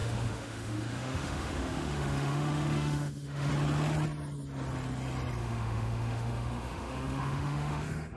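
Mercedes-Benz GLK260 SUV's engine running under steady load as it climbs a mud slope, its pitch rising and falling slightly, over a constant rush of tyres churning through mud.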